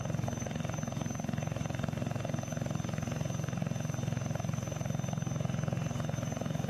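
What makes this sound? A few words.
helicopter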